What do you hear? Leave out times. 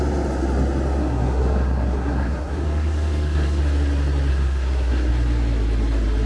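Six-cylinder petrol engine of a loaded ZIL-164 dump truck running steadily under load as the truck drives, with small changes in engine note here and there.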